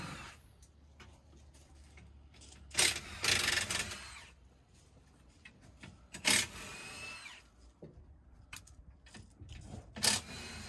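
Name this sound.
power tool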